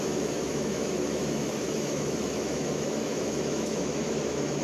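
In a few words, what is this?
forklift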